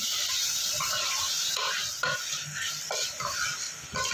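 Wooden spatula stirring spice-coated chicken pieces in an aluminium pressure cooker, with several sharp knocks and scrapes against the metal pot over a steady sizzling hiss.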